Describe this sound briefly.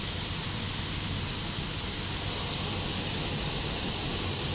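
Steady rumble of a paint booth's ventilation.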